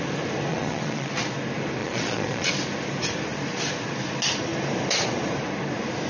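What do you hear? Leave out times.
A spatula tapping and scraping against a wok while stirring pasta: irregular sharp clinks, a dozen or so spread through, over a steady background hum.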